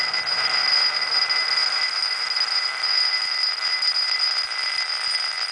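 Steel ball spinning around a glass bowl on a pulse-driven Rodin toroid coil, rolling against the glass with a continuous ringing whir that swells and fades a little, over a steady high-pitched whine.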